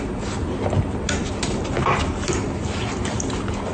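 Olive-drab canvas M9 gas mask bag being handled and opened: the cloth rustles, with a few short, sharp clicks as its snap-fastened flap comes open.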